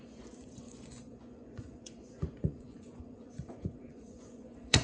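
A plastic spoon scooping ground chicken and pork filling in a bowl: soft squishing with a few dull taps in the middle, then one sharp knock near the end, the loudest sound.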